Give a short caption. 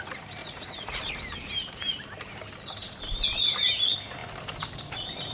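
A feeding flock of chestnut-tailed starlings chattering.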